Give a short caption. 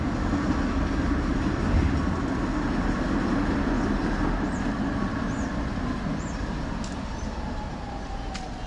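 City road traffic heard from a park: a steady rumble of passing vehicles.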